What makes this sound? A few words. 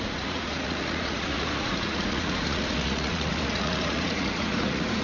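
tractor engine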